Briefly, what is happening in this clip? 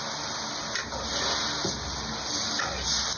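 Chicken sizzling steadily in a stainless steel wok in sauce with a little water just added.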